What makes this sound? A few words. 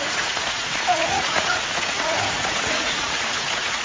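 rain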